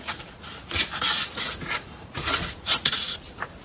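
Two strands of wool yarn being pulled and wrapped around the rim of a paper plate: several short rubbing, scraping sounds of yarn and fingers sliding over the paper.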